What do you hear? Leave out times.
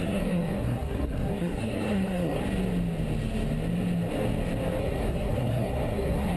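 Alfa Romeo Alfasud race car's flat-four engine heard from inside the cabin, running hard at high revs, the revs dropping and climbing again several times between long steady flat-out stretches.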